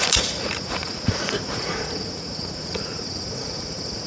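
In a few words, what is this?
gunshot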